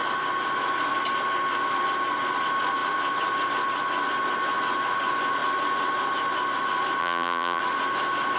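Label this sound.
milling machine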